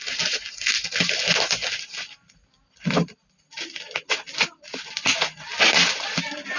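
Scissors cutting into a taped plastic parcel wrapping, with the plastic crinkling and tearing in bursts. There is a pause of about a second and a half near the middle, and the crinkling is loudest in the second half.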